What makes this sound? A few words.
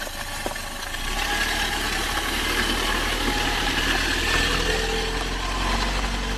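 engine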